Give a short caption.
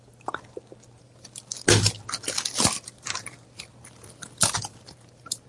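Artificial greenery stems being handled, with crinkly plastic-leaf rustling, and two sharp snaps as wire cutters clip through the wired stems.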